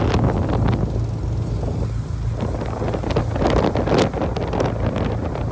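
Wind gusting and buffeting the microphone over the steady low drone of a tugboat's engine as it tows a loaded barge.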